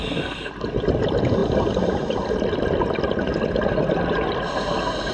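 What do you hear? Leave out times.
Scuba regulator breathing heard underwater.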